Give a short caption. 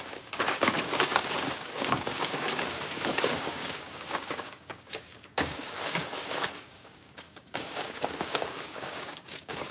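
Paper rustling and crinkling as hands dig through a fabric bin packed with tissue paper and folded paper slips, irregular, with a couple of short pauses.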